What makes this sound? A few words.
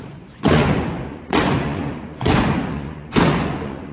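drill stomps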